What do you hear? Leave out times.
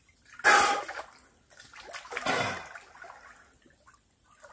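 Water splashing and sloshing in three short bursts around a snorkeler moving through shallow creek water, with quiet between them.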